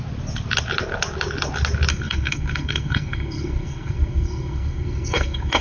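Small metallic clicks and taps in quick succession as a cutting disc and its flange nut are fitted by hand onto an angle grinder's spindle, then two louder knocks near the end as the grinder is set down on gravel.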